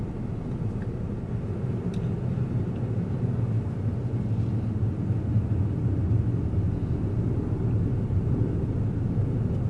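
Car engine and road rumble heard from inside the cabin as the car rolls slowly, a steady low rumble that grows slightly louder.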